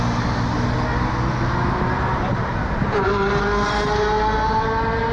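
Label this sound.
road traffic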